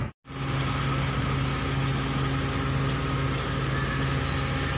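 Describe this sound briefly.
Ferry's engines running steadily with a low hum, under an even rushing noise, heard from the open deck.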